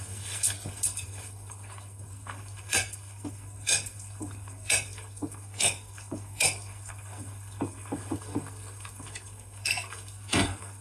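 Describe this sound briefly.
A table knife cutting avocado on a ceramic plate.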